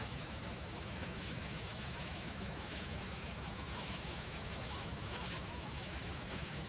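Steady, high-pitched insect chorus: an unbroken shrill drone of crickets or similar insects, with a faint low rumble beneath.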